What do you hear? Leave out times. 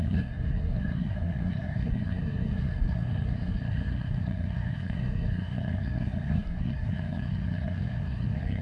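Yamaha FZ-09's 847 cc inline-three engine running steadily under way at road speed.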